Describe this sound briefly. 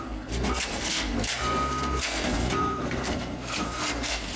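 Cat 287C compact track loader's diesel engine running.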